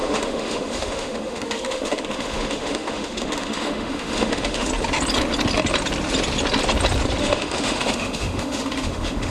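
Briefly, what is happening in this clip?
Wind buffeting the microphone and bike tyres rolling over the trail during an e-bike ride. The noise is loud and rough.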